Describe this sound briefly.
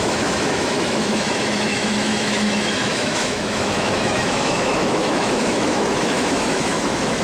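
Freight train cars rolling past at close range: a steady, loud rumble of steel wheels on rail, clacking over the rail joints.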